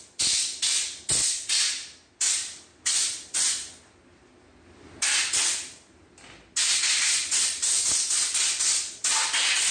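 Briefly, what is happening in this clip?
Compressed-air blow gun blowing dust and dirt out of the stripped-down frame of a portable computerized embroidery machine.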